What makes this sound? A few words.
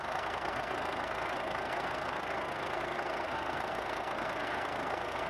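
tractor engine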